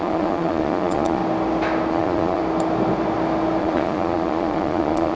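Room tone: a steady electrical hum over a low hiss, with a few faint clicks.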